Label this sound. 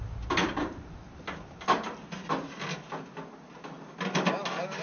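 vehicle engine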